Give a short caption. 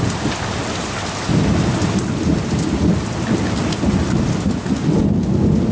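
Heavy rain falling steadily.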